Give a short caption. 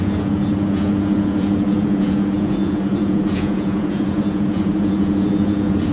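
Steady low mechanical hum, unchanging throughout, with a few faint clicks.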